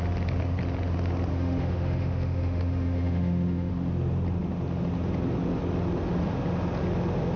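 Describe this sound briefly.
A Cessna 182's piston engine and propeller running steadily, heard from inside the cockpit as the plane rolls along a grass strip. The engine tone holds an even pitch throughout.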